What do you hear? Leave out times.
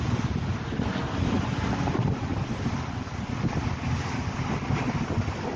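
Wind rushing and buffeting the microphone on the open deck of a moving ferry, over the hiss of water churned up in the boat's wake.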